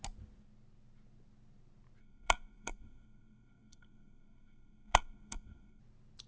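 Sharp clicks of keypad controller buttons being pressed, in pairs about half a second apart, a pair every two and a half seconds or so, with a lone click near the end, over a faint steady hum.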